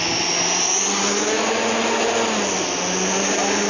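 Electric motors and propellers of a large RC scale biplane bomber running, five GWS 400 motors together. The whine rises in pitch about a second in, dips near three seconds, then rises again as the throttle changes.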